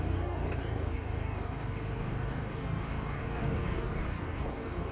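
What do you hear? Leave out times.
Yezdi Scrambler's single-cylinder engine running steadily while riding, mixed with wind rushing over the action camera's microphone.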